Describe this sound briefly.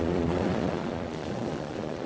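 Rushing noise like surf or wind.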